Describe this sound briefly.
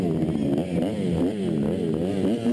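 85 cc two-stroke motocross engines revving up and down again and again, heard through a helmet or bike camera that has fallen onto the dirt track.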